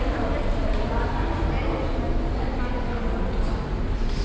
cologne, maybachstrasse, unterführung, ein zug
nachmittags unter zugbrücke, hallende schritte und stimmen, pkw und radverkehr, eine zugüberfahrt
soundmap nrw: social ambiences/ listen to the people - in & outdoor nearfield recordings
28 August, ~09:00